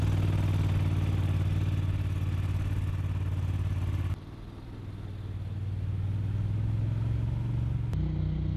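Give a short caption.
Boat motor running steadily at speed across open water.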